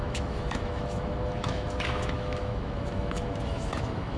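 Tennis ball hit with a racket: two sharp pops about three seconds apart, with fainter ball bounces and clicks between, over a low steady rumble and a faint hum.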